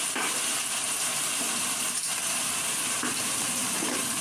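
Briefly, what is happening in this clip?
Onions and turmeric powder frying in hot oil in a nonstick kadai: a steady sizzle, with a few light clicks of the spatula against the pan.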